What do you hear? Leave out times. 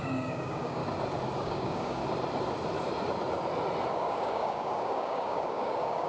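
Class 70 diesel-electric freight locomotive passing through a station.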